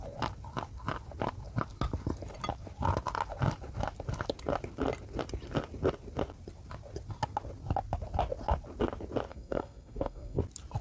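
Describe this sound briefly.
Dry grey-green clay chunks being bitten and chewed right at the mouth: a dense, uneven run of sharp crunches and cracks.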